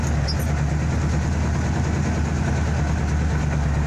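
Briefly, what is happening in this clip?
Buggy engine running steadily, a low even drone with rushing road and wind noise.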